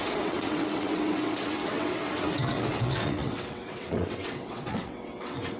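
Electric arc welding on a steel staircase frame: a crackling hiss for about four seconds that then stops, followed by a single knock.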